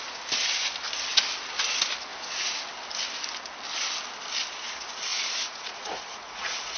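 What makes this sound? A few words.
footsteps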